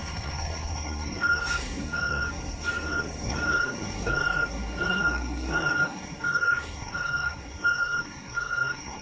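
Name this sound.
garbage truck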